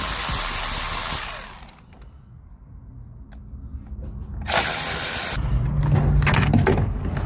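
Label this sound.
electric ratchet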